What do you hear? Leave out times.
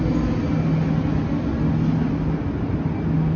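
A passenger train of green YZ25G coaches rolls slowly into the station platform and eases toward a stop. It makes a steady rumble and hum, with a low tone that keeps cutting in and out.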